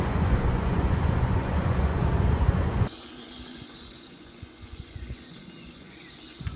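Steady rumbling of a moving train heard from inside the carriage, cutting off suddenly about three seconds in, leaving faint, quiet street ambience.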